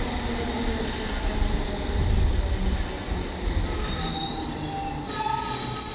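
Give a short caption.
London Underground S7 Stock train braking into a platform: its motor whine falls steadily in pitch as it slows.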